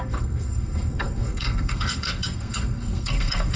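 Irregular small clicks and taps of hand-work at the engine's temperature sender as the wire connector is fitted onto it. One sharper click comes a little before the end.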